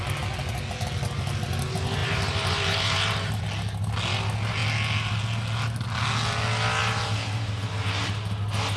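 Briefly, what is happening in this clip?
Mud bog truck's engine revving hard as it drives through the pit, its pitch climbing and falling again and again, over a steady low engine drone.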